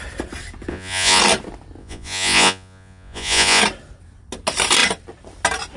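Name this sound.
snow shovel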